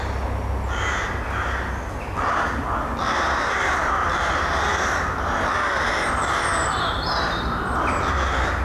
Maintenon, France - Crows war
This is the second time I put a recorder in this wood. As it's private, nobody is going here. Crows and jackdaws live on an elevated tree. Every evening, quite early, these birds talk about their day. I put a recorder, hidden, on an abandoned trunk. There's less cars than yesterday as everybody is sleeping after the too fat Christmas repast. It was the quite only and last chance to record the birds. Unfortunately, a long painful plane... This is the crows war, every early evening in winter it's like that. There's no other moment as this in daylight times, groups are dislocated in the fields, essentially to find food.